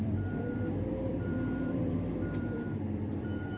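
Backup alarm of a CAT backhoe loader beeping four times, about once a second, as the machine reverses, over its diesel engine running steadily, heard from inside the cab.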